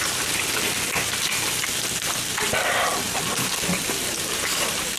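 Pork belly and kimchi sizzling on a round grill pan: a steady hiss with scattered sharp pops.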